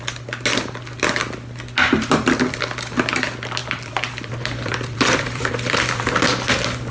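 Thick plastic MRE pouch crinkling and crackling in the hands as it is worked at and pulled open, in irregular bursts with a sharp crackle about two seconds in.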